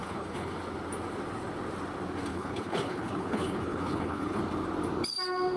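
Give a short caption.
DR1A diesel multiple unit approaching and passing, its running noise growing louder.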